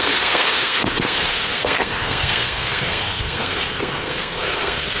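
Steady high-pitched drone of forest insects, with a thin high whine that fades out about halfway through, and a few light clicks around one and two seconds in.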